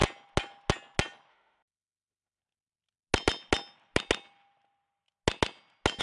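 Single-action revolver fired in three quick strings of five shots, each shot followed by a ringing metallic clang.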